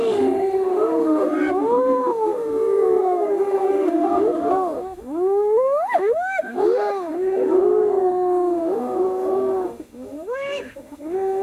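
A pack of spotted hyenas calling together: many overlapping calls that rise and fall in pitch, with a brief lull a little before the end.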